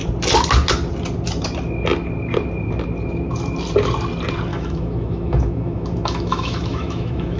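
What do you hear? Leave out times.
Kitchen food-prep handling of a plastic seasoning container and a pot.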